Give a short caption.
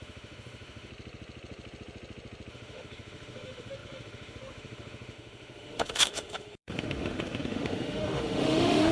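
Trials motorcycle engine idling with a steady low pulse.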